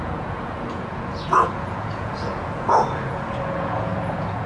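American bully dog giving two sharp barks about a second and a half apart, alert barking at people down the street.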